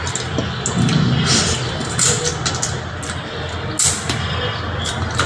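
Close-up eating sounds: soft wet mouth clicks while chewing, and fingers picking hilsa fish bones out of curry on a steel plate, with one sharp click about four seconds in.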